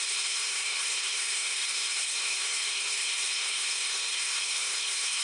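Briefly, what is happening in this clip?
Drill press running steadily, its bit cutting through 2 mm aluminium sheet with an unchanging whine.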